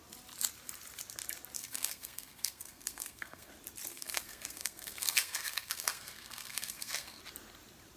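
Candy wrapper crinkling as a small chocolate bar is unwrapped by hand: a run of quick crackles, loudest about halfway through, that stops shortly before the end.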